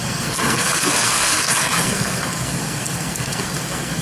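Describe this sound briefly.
Macaques splashing in a pool.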